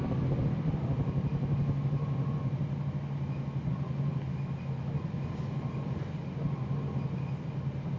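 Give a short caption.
Inside a NABI 40-SFW transit bus under way.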